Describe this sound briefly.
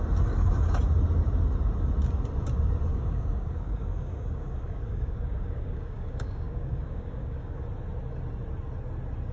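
Car engine and road noise heard from inside the cabin.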